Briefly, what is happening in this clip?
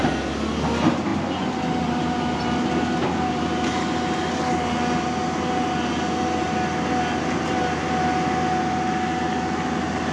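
Tata Hitachi 200 tracked excavator's diesel engine running steadily under load while it digs broken rock.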